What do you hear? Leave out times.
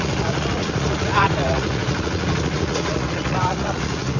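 Two-wheel walking tractor's single-cylinder diesel engine running steadily under load, pulling a loaded trailer, with a fast, even chugging beat.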